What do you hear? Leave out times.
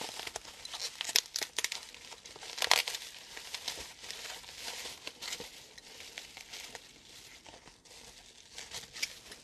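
Plastic bubble wrap crinkling and rustling as it is cut and pulled open by hand.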